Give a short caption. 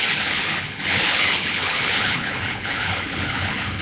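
Hissing noise in a factory workshop.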